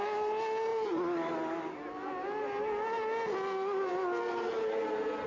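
Race motorcycle engine revving hard on the street circuit, its pitch climbing and stepping sharply down twice, about a second in and again past the middle.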